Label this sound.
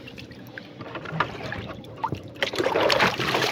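pouring water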